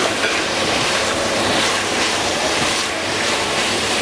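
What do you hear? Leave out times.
Onions, garlic and parsley sizzling steadily as they fry in a stainless steel pot, with a wooden spoon stirring through them.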